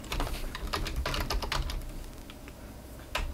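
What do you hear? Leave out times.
Computer keyboard typing, faint, in repeated short bursts of keystrokes with pauses in between.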